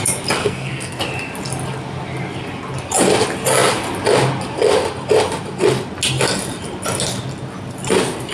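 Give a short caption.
A metal fork and spoon clinking and scraping against a plate in irregular bursts, with eating and chewing sounds in between.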